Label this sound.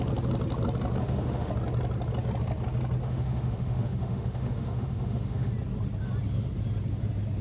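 car engine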